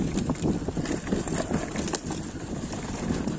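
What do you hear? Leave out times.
Wind buffeting the microphone over the rattle of a mountain bike rolling along a rough dirt trail, with many small knocks as the bike goes over bumps.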